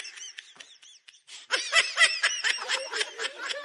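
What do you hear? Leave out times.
A group of men laughing loudly and heartily.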